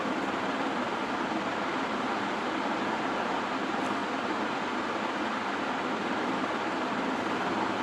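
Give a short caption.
Steady rushing background noise at an even level throughout, with a few faint ticks.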